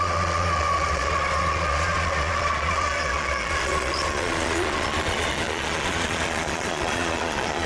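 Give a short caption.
Two GE diesel-electric locomotives, an ES44AC and an AC44CW, approach and pass at speed.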